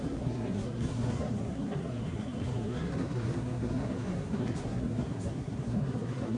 Tram, Brussel, Belgium - Tram 51 between Parvis de Saint-Gilles and Porte de Flandre
Underground until Lemonnier Station.
Tech Note : Olympus LS5 internal microphones.
Région de Bruxelles-Capitale - Brussels Hoofdstedelijk Gewest, België / Belgique / Belgien, 23 May, ~09:00